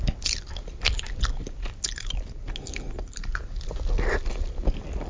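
Close-miked eating: a person bites into a slice of cheese pizza and chews it, with irregular crunches and mouth clicks.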